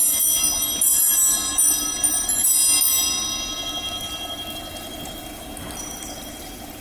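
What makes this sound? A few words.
altar bell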